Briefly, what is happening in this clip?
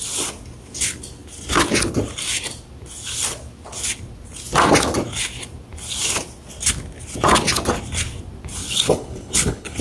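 Large paper flash cards being flipped one after another off a stack: sheets rustling and brushing against each other, with short crisp paper clicks and slaps at irregular intervals, a few of them louder.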